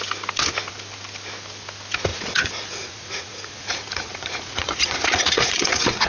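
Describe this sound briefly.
Irregular small clicks, taps and scrapes of hands and a tool fitting a replacement electrolytic capacitor into a CRT television's circuit board, with a low steady hum underneath.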